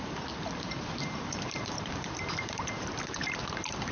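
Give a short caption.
Papillon puppies lapping and splashing at water in a glass vessel.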